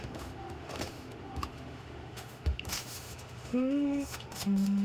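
Cardboard watch box and paper instruction leaflets being handled: light rustling and clicks, with a sharp knock about two and a half seconds in. In the last second and a half come two short low steady tones that step in pitch, louder than the handling.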